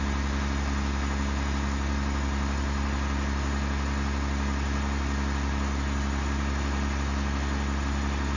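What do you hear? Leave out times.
Scania hooklift truck's diesel engine idling steadily while its hydraulic hook arm is slowly worked.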